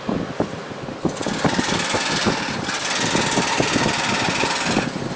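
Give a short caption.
Homemade table scroll saw (jig saw) running, its blade clattering up and down.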